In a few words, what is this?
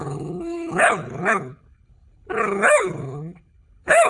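dog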